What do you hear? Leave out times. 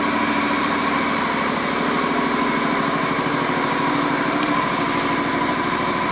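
Honda CTX700 DCT's 670 cc parallel-twin engine idling steadily through an aftermarket exhaust.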